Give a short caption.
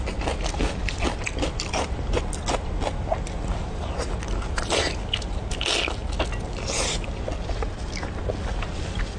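Close-miked eating sounds of braised lamb intestines in sauce: wet, sticky handling as gloved hands pull the intestines apart, with chewing and many small mouth clicks. A few longer, louder wet mouth sounds stand out.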